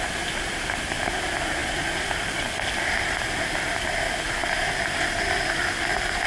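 Water rushing past an underwater camera towed on a fishing line behind a swimbait lure: a steady hiss with scattered faint clicks, and a quick run of louder clicks near the end.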